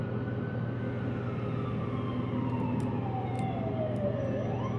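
A siren wailing: its tone falls slowly for about three and a half seconds, then sweeps quickly back up near the end, over a steady low hum.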